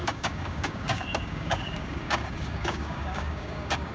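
Wooden paddles knocking and chopping on a steel cold pan of frozen ice cream, sharp uneven clacks about two or three a second over a steady low rumble.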